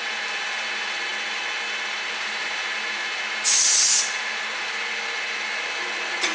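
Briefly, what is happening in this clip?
TOS FN20 milling machine running under CNC control, dry-milling an aluminium plate with an end mill: a steady machine whine with several fixed tones.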